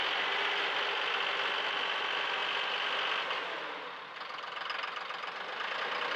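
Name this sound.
tractor engine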